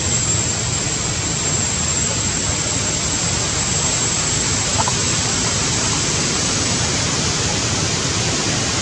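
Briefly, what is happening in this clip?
Steady rushing, hiss-like outdoor noise.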